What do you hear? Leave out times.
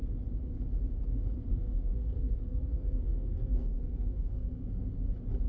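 Road noise inside a moving car.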